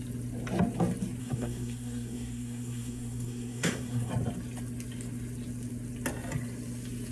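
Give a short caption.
A conch fritter shallow-frying in oil in a nonstick pan, a steady faint sizzle over a low hum. A few short knocks, likely utensil on pan, come through during it.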